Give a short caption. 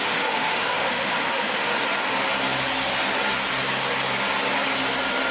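Vacuum cleaner motor running steadily: an even hiss over a constant hum.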